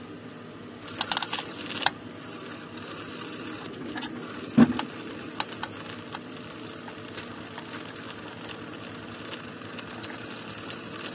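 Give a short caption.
Steel bayonet blade being abraded by hand: a few separate scraping strokes of an abrasive along the metal.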